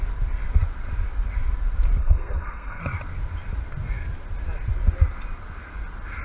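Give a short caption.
Low rumble of wind and rubbing on a body-worn camera while a climber moves up a rock face, with the climber's breathing and effort noises.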